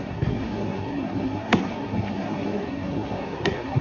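Three sharp metal clacks, about two seconds apart, from the clamp carriage and lever of a homemade square-chisel mortiser being worked back and forth on its rails, over a steady low hum.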